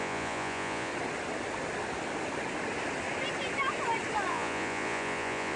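Fast-flowing Niagara River current rushing past the shore, a steady, even wash of water noise.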